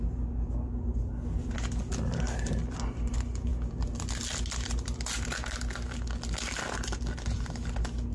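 Trading card pack wrapper torn open and crinkled by hand as it is peeled off the cards. The crackling starts about one and a half seconds in and is loudest in the second half.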